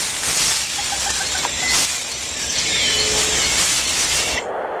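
Rainforest canopy ambience: a dense high hiss with scattered bird calls, including a short falling whistle about three seconds in, and rustling of palm fronds and fruit stalks as a monkey moves through them. The high hiss cuts off abruptly near the end.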